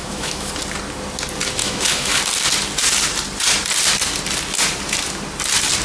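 Small plastic zip bags of diamond-painting drills crinkling and rustling as they are picked up and sorted by hand, in a string of short rustles starting about one and a half seconds in.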